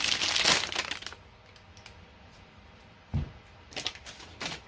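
Metallic anti-static bag crinkling as a 3.5-inch hard drive is pulled out of it, loud for about the first second. Then there is a dull thump about three seconds in, as the bare drive is set down on the desk mat, and a few light crinkles of the bag near the end.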